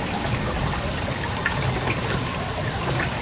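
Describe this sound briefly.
Steady trickling of water, with faint scattered ticks.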